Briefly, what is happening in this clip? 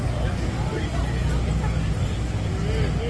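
A steady low rumble runs throughout, with people talking over it in the background.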